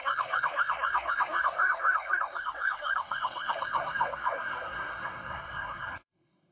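Police car siren on a fast yelp, sweeping up and down about six times a second. It cuts off suddenly about six seconds in, leaving near silence.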